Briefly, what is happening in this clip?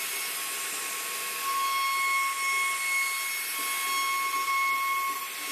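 CNC router spindle running with a steady whine as its bit carves relief into a wooden panel, over the continuous noise of the wood being cut.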